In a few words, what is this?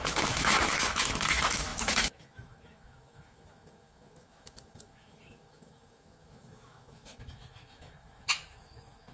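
knife cutting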